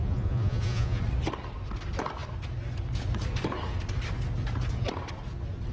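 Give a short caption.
Tennis rally.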